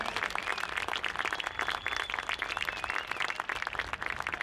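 A small crowd applauding: many hands clapping in a dense, irregular patter.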